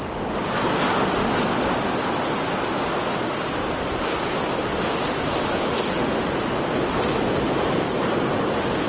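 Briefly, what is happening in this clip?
Sea waves washing in a steady rush that swells and eases slowly.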